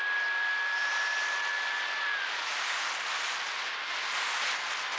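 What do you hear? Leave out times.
Electric motor and propeller of an FX-61 foam flying wing heard from its onboard camera, a steady high whine over heavy wind rush on the microphone.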